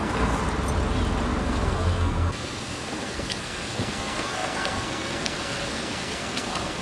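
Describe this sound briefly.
Outdoor street ambience: a low rumble with a steady hum and a single sharp click early.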